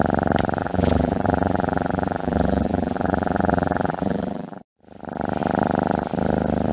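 Domestic cat purring: a steady, rumbling purr broken by short pauses. The sound cuts out completely for a moment about five seconds in, then the purring starts again.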